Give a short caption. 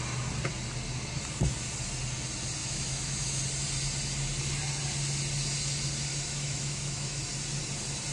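AgustaWestland AW139 twin-turbine medical helicopter running on the ground at idle with its rotor turning: a steady low hum with a constant high hiss.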